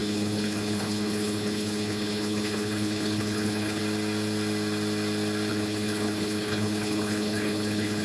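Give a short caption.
Electric palm sander rigged as a paint shaker running steadily, vibrating two bottles of acrylic paint clamped in PVC holders on its pad to mix the settled pigment; a loud, even buzzing hum.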